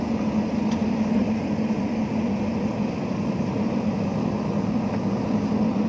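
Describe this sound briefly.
JCB backhoe loader's diesel engine running steadily under load with a constant low hum as the backhoe bucket digs into stony soil. A few sharp knocks cut through it.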